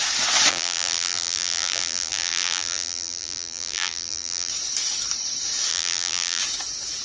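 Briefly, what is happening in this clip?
Ripe upland rice plants rustling with short dry crackles as the stalks are pushed through and gathered by hand, over a steady high hiss.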